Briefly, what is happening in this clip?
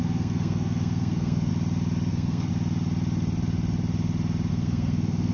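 Small engine of a self-propelled implement carrier idling steadily.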